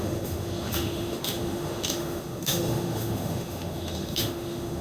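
Close-up eating by hand: wet chewing and lip smacks, with a series of sharp, wet clicking smacks about half a second apart, then fingers squishing into soft curried peas (ghugni) near the end. A faint steady hum runs underneath.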